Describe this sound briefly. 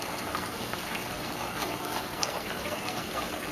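Aquarium water trickling and bubbling steadily, from the air-bubble flow of an algae scrubber on a small tank.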